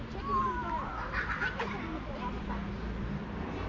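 Outdoor voices of people talking, with a brief louder call about half a second to two seconds in.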